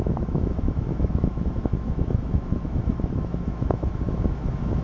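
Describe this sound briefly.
Cabin ride noise inside a RAC EV Race 150 battery-electric city bus under way: a steady low rumble from tyres and drivetrain, with frequent small rattles and knocks and a faint steady tone underneath.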